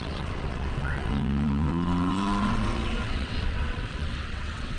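A motor vehicle drives past, its engine note dropping slightly in pitch as it goes by, over a steady low rumble of traffic and wind.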